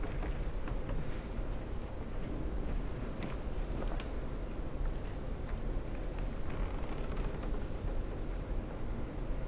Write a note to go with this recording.
shotgun, the creaking is coming from the moving rotor, then the machine starts and stops